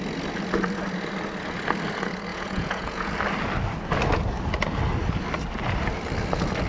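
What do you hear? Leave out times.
Mountain bike rolling fast over dirt singletrack, heard from a camera on the bike: a steady rush of knobby tyres on dirt and wind, rumbling louder and softer. A few sharp knocks and rattles come as the bike hits bumps.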